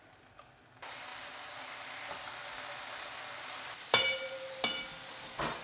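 Bacon frying in a pan: a steady sizzle starts about a second in. About four seconds in come two sharp ringing clinks, then a duller knock near the end.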